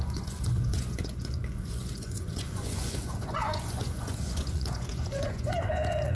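Light water splashing and dabbling as a baited eel line is jiggled by hand in a shallow muddy water hole, over a steady low rumble. A chicken clucks in the background about three and a half seconds in and again near the end.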